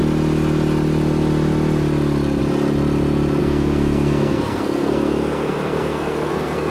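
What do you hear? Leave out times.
CFMOTO ATV engine running as the quad is ridden, its note rising and falling with the throttle.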